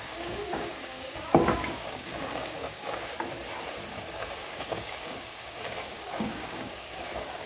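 Pinilipit (twisted glutinous rice dough) sizzling steadily as it fries in oil and caramelized sugar in a wok, stirred with a wooden spatula that scrapes and knocks against the pan. One louder knock comes about one and a half seconds in.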